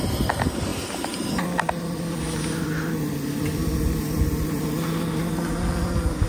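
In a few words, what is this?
sizzling steak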